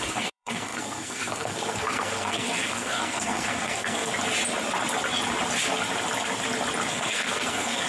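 Dough tikiyas deep-frying in hot oil in a kadhai: a steady sizzle with scattered crackles and pops, cutting out briefly just under half a second in.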